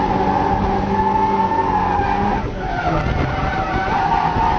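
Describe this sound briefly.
Drift car engine held at high revs while the tyres skid through a slide, heard from inside the cabin.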